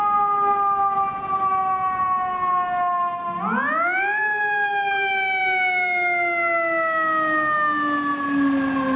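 FDNY fire engine's mechanical siren, most likely a Federal Q2B, winding up sharply at the start and again about three and a half seconds in, each time slowly coasting down in pitch afterwards.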